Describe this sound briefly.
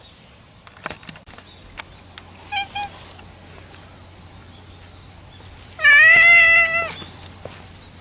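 A cat meowing.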